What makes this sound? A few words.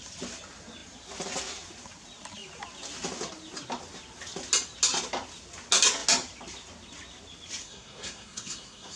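wok spatula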